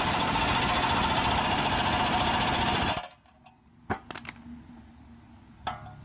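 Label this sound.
impact wrench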